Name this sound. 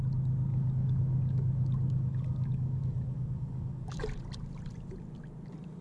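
boat motor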